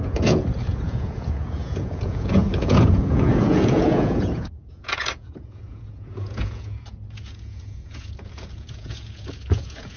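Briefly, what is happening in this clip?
Keys jangling and the clicks of a Ford Econoline's side-door latches being worked and the door opened, over a low steady rumble.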